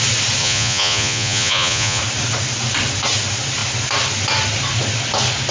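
Pumpkin and long beans sizzling steadily in a wok as they stir-fry, with a utensil scraping and clicking against the pan about eight times.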